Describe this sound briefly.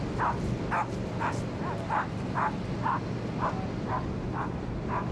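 Small spaniel barking.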